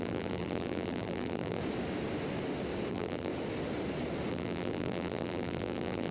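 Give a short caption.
Cessna 172's piston engine and propeller in flight: a loud, steady drone that holds level throughout, with a hiss of rushing air above it.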